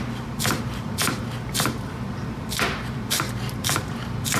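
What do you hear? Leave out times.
Chef's knife slicing green onions on a plastic cutting board.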